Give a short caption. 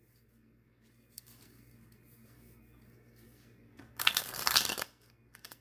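A tarot deck being shuffled by hand in three short bouts.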